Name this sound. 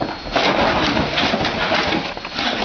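cockatoo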